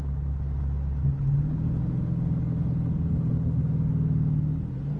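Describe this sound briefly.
Dodge Challenger R/T's 5.7-litre Hemi V8 heard from inside the cabin while driving. Its note rises and falls with throttle and gear changes.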